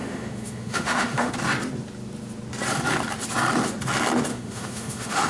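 Fingers scratching and picking at set, hardened sodium acetate 'hot ice' in a glass dish, trying to free an iPhone stuck in the crust: a string of short, irregular scrapes.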